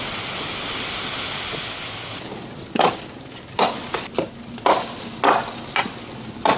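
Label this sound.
axe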